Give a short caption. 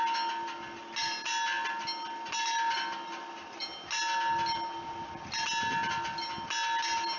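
Level-crossing bells in mixed FS 64 and TD 96/2 bell boxes ringing with the barriers down.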